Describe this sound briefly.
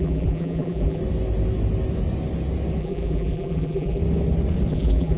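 A Volvo B7R coach's six-cylinder diesel and drivetrain heard from inside the saloon on the move: a steady low rumble with a whine that climbs slowly as the coach gathers speed.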